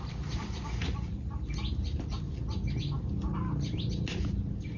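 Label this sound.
chicken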